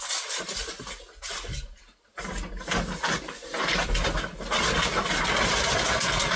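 Rustling, crinkling and knocking of packaging and objects being handled. The sounds are scattered at first, then become almost continuous and louder from about two and a half seconds in.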